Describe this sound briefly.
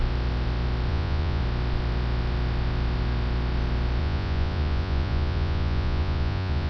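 Steady low electrical hum with a faint hiss underneath, the background noise of the recording.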